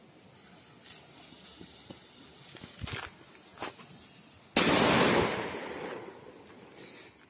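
A Mega Black Devil firecracker going off with one sudden loud bang a little under five seconds in, after a few faint clicks. The bang trails off over about two seconds.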